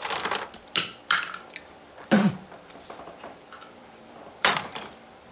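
Tools and cable being handled on a wooden workbench: a scatter of sharp clicks and knocks, about five in all. The loudest is a knock about two and a half seconds in, and a sharp click comes near the end.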